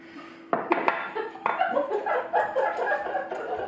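A spoon clinking and scraping against a bowl as a liquid Jello mixture is stirred, with sharp clinks starting about a second in. Muffled voice sounds run alongside.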